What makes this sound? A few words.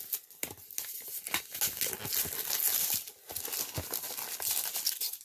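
shrink wrap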